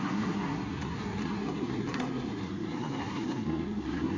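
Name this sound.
SUV engine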